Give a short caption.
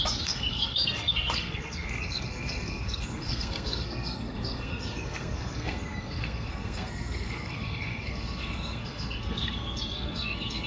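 Several songbirds chirping and singing over a steady bed of outdoor background noise.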